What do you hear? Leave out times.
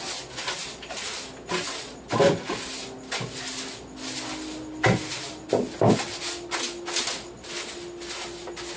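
Broom sweeping a kitchen floor in quick repeated strokes, the bristles swishing, with a few sharper knocks among them.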